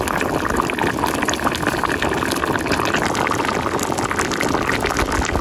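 Beef and potato stew boiling in an uncovered cauldron: a steady bubbling with many small irregular pops.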